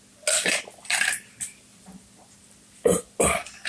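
A man drinking beer from a glass: short throat and breath sounds between sips, in two clusters, the loudest about three seconds in.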